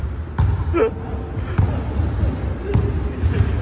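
Basketball dribbled on a hardwood gym floor: slow, evenly spaced bounces about a second apart, three in all, each a sharp slap in a large gym.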